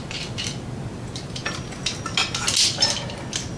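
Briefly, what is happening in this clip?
Irregular metallic clicks and taps of a wrench working on the handlebar stem bolt of a kids' steel bike as it is tightened.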